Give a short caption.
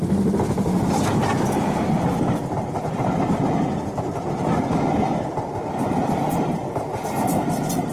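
A train passing close by: continuous running rumble of carriages with repeated clicks of wheels over the rails.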